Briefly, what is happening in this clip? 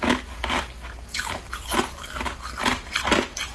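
A person biting and chewing hard ice cubes: a steady run of sharp, cracking crunches.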